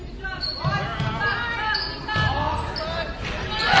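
A basketball bouncing on a hardwood gym floor, a few dull thumps, under the voices of players and spectators in the gym.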